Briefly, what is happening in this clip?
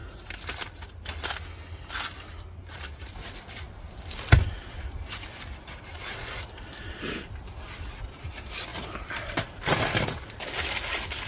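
Aluminium foil crinkling and tearing as it is peeled off a foil-wrapped burrito and crumpled up, in short irregular crackles.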